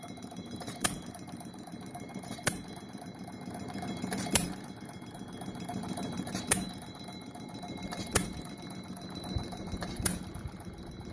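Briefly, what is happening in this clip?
5/16 scale model Root and Vandervoort vertical hit-and-miss engine running.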